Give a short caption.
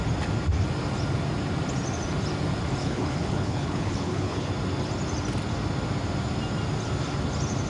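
Factory-floor machinery running with a steady hum and hiss.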